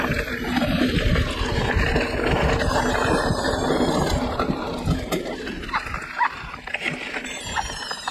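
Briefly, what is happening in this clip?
Mountain bike being ridden over a dirt trail: a steady rush of tyre and wind noise, broken by frequent rattles and knocks as the bike goes over bumps.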